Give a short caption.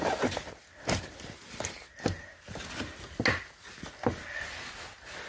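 2011–2015 Ford Explorer's hard plastic door sill trim being pried up with a screwdriver.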